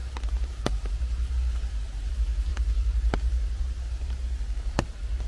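Scattered raindrops dripping from the forest canopy, sharp single ticks at irregular spacing about once a second, over a steady low rumble.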